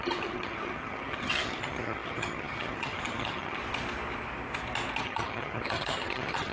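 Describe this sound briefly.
Computer keyboard keys pressed in irregular, scattered clicks, a dozen or so, over a faint steady hum from the running PC.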